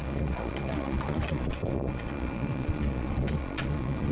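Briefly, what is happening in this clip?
Passenger doors of a standing JR Kyushu 415 series electric train sliding shut, with knocks.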